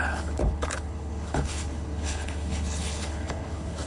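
Sharp plastic clicks and knocks from a car sun visor's pivot mount being pulled down and handled free of the headliner: one loud snap about half a second in, then two lighter knocks within the next second. A steady low hum runs underneath.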